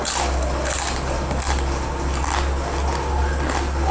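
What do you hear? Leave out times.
Close-up eating sounds of a person chewing crisp fried food.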